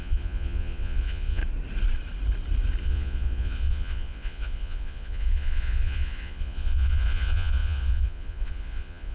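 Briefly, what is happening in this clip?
Wind buffeting the microphone of a skier's action camera, a constant low rumble.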